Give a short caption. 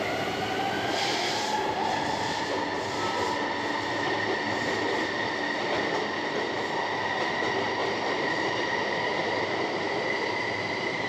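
Subway train running through a tunnel, heard from on board.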